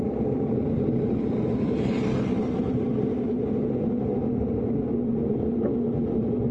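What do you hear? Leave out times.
Motorcycle engine running at a steady cruising speed, heard from on the bike along with road and wind noise.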